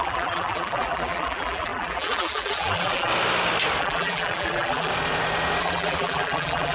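2013 Toyota Corolla's 1.6-litre Valvematic four-cylinder petrol engine is cranked and catches about two seconds in, then settles into a steady idle. Engine-flush additive has just been added to its oil.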